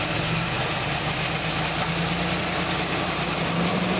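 Engine of a lifted rock-crawling 4x4 running at low revs under load as it climbs a rock ledge, its pitch creeping up slightly near the end.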